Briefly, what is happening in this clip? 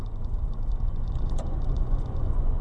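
Steady low road and engine rumble inside a car in traffic.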